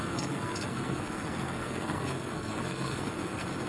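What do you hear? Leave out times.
Outboard motor idling steadily, a constant low hum under a broad hiss.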